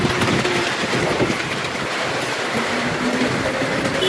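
Three-wheeled van rickshaw on the move with passengers aboard: a steady rattle and clatter of its wheels and frame over the road.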